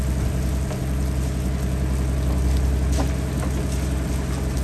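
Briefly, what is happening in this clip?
An engine running steadily at constant speed: an even low hum with a few faint clicks over it.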